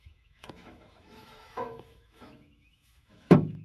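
Scattered clunks and knocks of trailer hookup gear being handled around a pickup bed and gooseneck hitch. The loudest is a single sharp knock about three and a half seconds in, followed by a couple of smaller ones.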